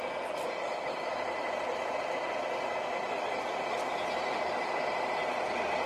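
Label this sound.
truck horn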